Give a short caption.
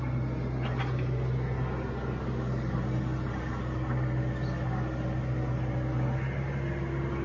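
John Deere 85G excavator's diesel engine running steadily under digging load, with a whine from the hydraulics, as the bucket works the mud.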